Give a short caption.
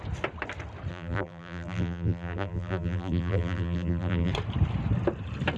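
Fishing net being hauled by hand into a small outrigger boat: a run of short knocks and taps as the wet net comes over the side and piles into the hull.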